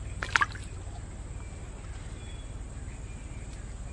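A small snakehead fish released by hand into shallow water: a brief splash about half a second in, then only a faint steady hiss.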